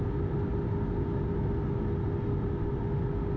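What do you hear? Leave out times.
Airliner cabin noise in cruise, heard from a window seat beside the wing engine: a steady jet engine drone and airflow rush, with a steady mid-pitched hum running through it.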